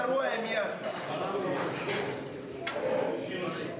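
Men's voices talking in a large hall with reverberation, and a single sharp click about three seconds in.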